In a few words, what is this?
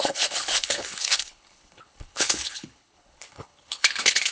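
hand saw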